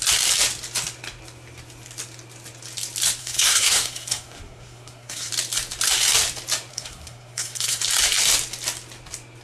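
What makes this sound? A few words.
card pack wrapper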